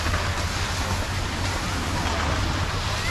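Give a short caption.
Steady rush of skis sliding over snow, with wind buffeting the camera microphone as a low rumble.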